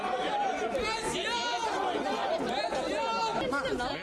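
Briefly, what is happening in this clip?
A crowd of people talking over one another in a jostling throng, many voices at once.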